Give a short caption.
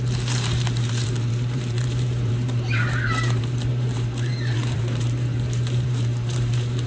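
Plastic parcel mailer bags crinkling and rustling in irregular bursts as they are handled and opened, over a steady low hum.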